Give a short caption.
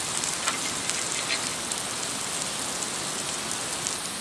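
Food sizzling on a grill over a fire pit, with the fire crackling.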